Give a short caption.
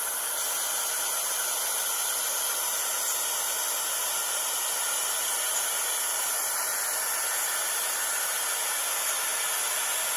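Desktop CNC router's spindle running steadily while a 1/8-inch bit mills a contour through 2 mm aluminium sheet.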